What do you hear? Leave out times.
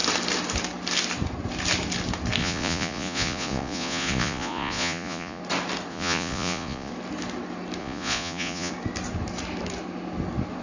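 A plastic carrier bag and plastic-wrapped grocery packets rustling and crinkling as they are handled and pulled out, in irregular crackles and taps.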